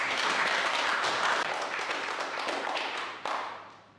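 Audience clapping, many hands at once, starting suddenly and louder than the speech around it, then dying away just before the end.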